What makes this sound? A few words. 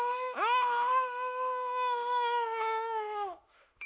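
voice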